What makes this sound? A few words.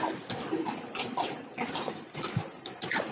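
clicks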